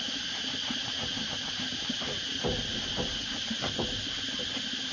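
Steady, high-pitched chorus of insects, with a few faint knocks and taps around the middle.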